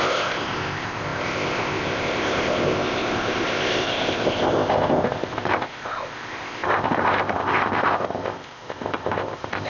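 Motorcycle riding through city traffic: steady engine and road noise for the first half, which turns uneven and choppy about halfway through, with voices coming in.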